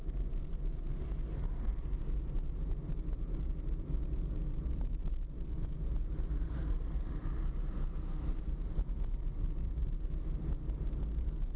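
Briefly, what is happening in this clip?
Car engine and road noise heard from inside the moving car: a steady low rumble.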